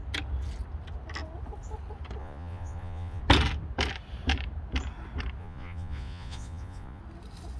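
Hens clucking, with short sharp clicks and knocks scattered through; the loudest comes about three and a half seconds in.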